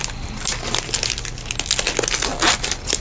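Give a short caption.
Foil wrappers of trading-card packs being torn open and crumpled by hand, in irregular bursts of crackly rustling.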